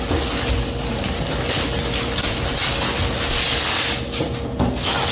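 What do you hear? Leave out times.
Wrapping paper rustling and tearing in uneven spells as a present is unwrapped.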